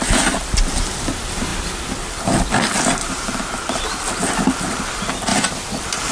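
Kitchen knife cutting raw duck breast into chunks on a plastic case used as a cutting board: a few soft taps as the blade goes through the meat and meets the plastic.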